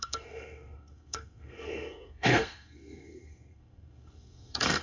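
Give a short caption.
Compressed-air blow gun blowing out a small-block Chevy oil pump and its pickup.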